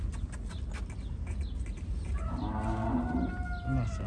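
Cattle mooing: one long call of about two seconds, starting a little past the middle, its pitch dropping slightly as it ends.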